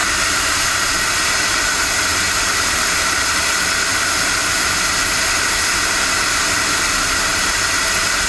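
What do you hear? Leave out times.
Engine of a radio-controlled model MB-339 jet in flight, heard from a camera inside its cockpit: a steady high whine over a low rushing rumble, with no change in pitch or level.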